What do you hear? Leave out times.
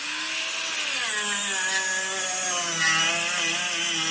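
Electric angle grinder with a wire wheel brushing the aluminium hull of a tinny, buffing the metal bare around a hairline crack to prep it for welding. The motor's whine wavers up and down over a steady hiss of wire on metal.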